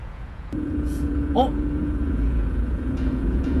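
Car engine running, heard from inside the cabin: a steady low rumble with a level hum over it, starting under a second in.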